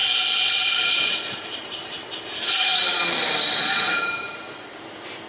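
Metal lathe cutting: the tool squeals against the turning workpiece, a high ringing squeal of several tones that breaks off about one and a half seconds in, comes back, and fades again after about four seconds, with the machine running more quietly in between.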